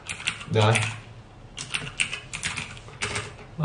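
Typing on a computer keyboard: irregular runs of quick key clicks, in clusters with short gaps between them.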